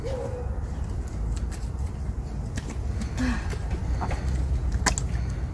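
Outdoor ambience: a steady low rumble of wind on the microphone, with a few sharp clicks as plastic water bottles are handled and a short bird call about half a second in.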